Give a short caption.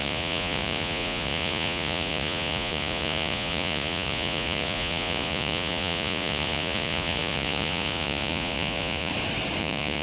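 Steady rush of white-water river rapids in high flow.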